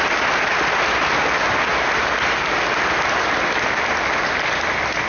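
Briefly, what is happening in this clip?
Audience applauding.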